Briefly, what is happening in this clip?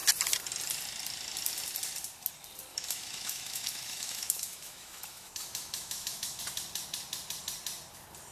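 Dry leaf litter and brush rustling and crackling as someone moves through woodland undergrowth.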